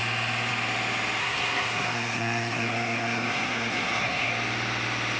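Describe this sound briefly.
Single-drum road roller's diesel engine running steadily as the machine crawls over the road bed, with a steady low hum that swells and fades slightly.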